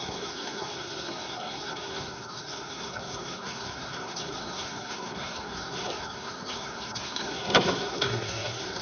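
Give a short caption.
Water running from a kitchen tap into the sink, with dishes and pans clinking now and then as they are washed.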